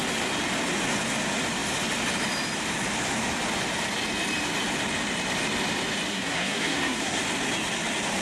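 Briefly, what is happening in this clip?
Freight train hauled by three VR Class Dv12 diesel locomotives passing close by, loud and steady.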